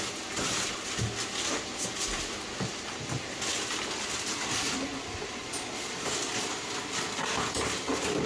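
Rummaging in an open refrigerator: light knocks and clinks of containers being moved on the shelves, with a cluster of louder knocks near the end.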